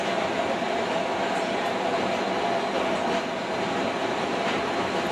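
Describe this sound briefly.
New York City subway train running between stations, heard from inside the car as a loud, steady din of wheels on track.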